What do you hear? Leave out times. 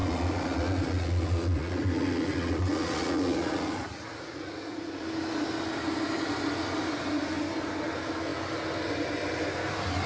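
Ridgid 12-gallon wet/dry shop vacuum running steadily, its hose nozzle sucking ash and gunk off the ceramic bricks of a wood-fired pizza oven.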